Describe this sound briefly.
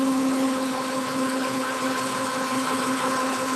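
Countertop blender running hard on a thick porridge mix.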